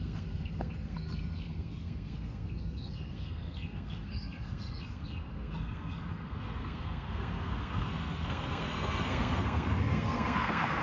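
Small birds chirping over a steady low rumble of road traffic; from about seven seconds in, a passing vehicle's engine noise grows louder.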